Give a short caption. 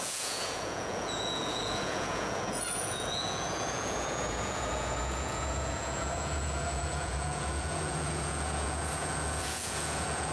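Freight train rolling by with a steady, high wheel squeal that slowly wavers in pitch.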